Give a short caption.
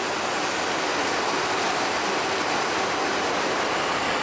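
Steady hiss of parked Mercedes-Benz Citaro buses, with no clear engine note. It changes abruptly several times as one stretch of sound gives way to another.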